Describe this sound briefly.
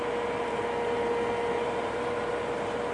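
Harvest machinery running steadily.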